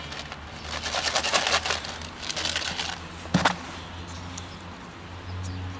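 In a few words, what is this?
leaves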